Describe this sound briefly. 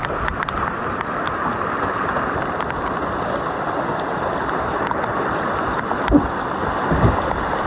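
Fast floodwater rushing around a plastic kayak as it is carried downstream.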